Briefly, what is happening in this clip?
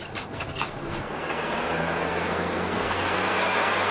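A motor vehicle passing by.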